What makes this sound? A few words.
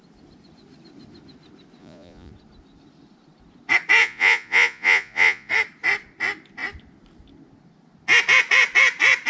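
duck call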